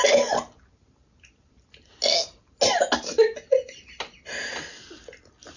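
A woman gagging and heaving on a mouthful of wet food, with a loud burst at the start and more heaves about one and a half to three and a half seconds in.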